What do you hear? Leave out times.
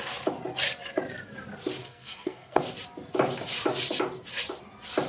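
A silicone spatula stirs and scrapes dry vermicelli frying in oil in a nonstick wok.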